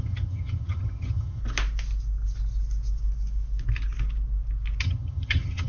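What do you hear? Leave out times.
Handling noise of a cordless jigsaw being reassembled: scattered clicks, taps and scratches of plastic housing parts and wires.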